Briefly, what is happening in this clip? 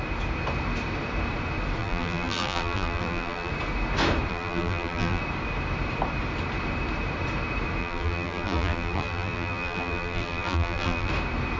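A steady machinery hum with a thin high whine fills the kitchen. Over it come irregular knife taps on a plastic cutting board and small clinks of utensils as peeled tomatoes are cut into chunks.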